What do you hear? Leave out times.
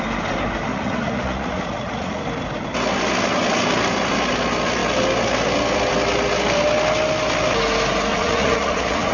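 Heavy diesel farm machinery running: a Liebherr 538 wheel loader working the silage clamp.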